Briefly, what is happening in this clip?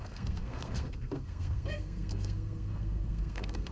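Boat at sea: a steady low rumble with water splashing against the hull and wind on the microphone.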